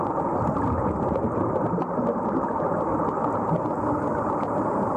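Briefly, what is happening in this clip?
Steady, dense underwater rushing and bubbling from air venting out of sea-walk diving helmets, heard through a camera underwater, with a few faint clicks.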